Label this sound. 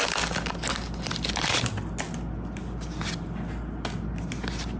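foil wrapper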